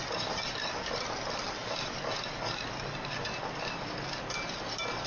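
Wire whisk beating cream and sugar in a bowl, a steady run of soft scraping and quick light ticks of the wires against the bowl as the sugar is mixed in to dissolve.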